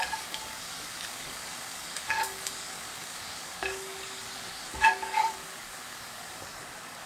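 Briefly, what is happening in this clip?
Crisp pancetta being picked out of a cast-iron skillet: a metal utensil clinks and scrapes against the pan about a dozen times, some strikes ringing briefly, over a steady sizzle of the rendered fat.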